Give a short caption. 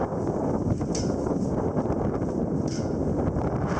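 Strong wind buffeting the microphone on the deck of a sailing ship: a steady, loud rushing noise with scattered short clicks and snaps.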